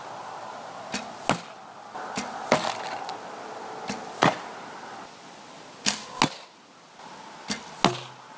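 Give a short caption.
Arrows shot in quick succession from a recurve bow at long range.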